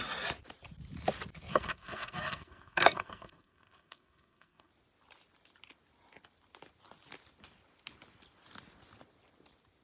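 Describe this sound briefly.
A cleaver chopping raw beef on a wooden cutting board: a quick run of sharp knocks.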